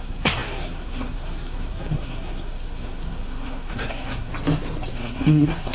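Soft chewing and a few scattered mouth clicks from people eating sausage and raw vegetables by hand, over a steady low hum.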